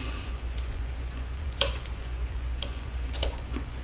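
Knife and fork clicking against a dinner plate a few times while cutting food, over a low steady hum.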